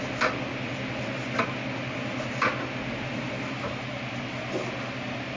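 A kitchen knife striking a cutting board while cutting a head of lettuce: three sharp taps about a second apart, then a few fainter ones near the end, over a steady background hum.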